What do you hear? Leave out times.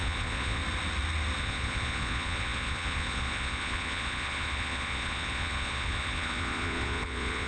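Sportbike engine at speed on a track, mostly buried under heavy steady wind rush on the onboard camera's microphone.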